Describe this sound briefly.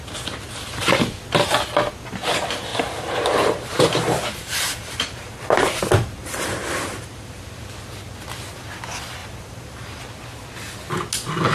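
Sketchbooks being handled on a table.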